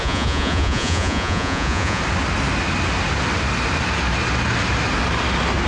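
Steady road traffic noise with a heavy low rumble, even and unbroken throughout.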